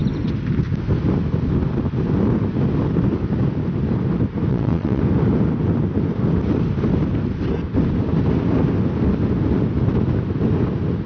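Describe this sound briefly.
Wind buffeting the microphone: a steady low rumble throughout.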